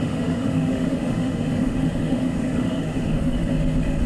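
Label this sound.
forge burner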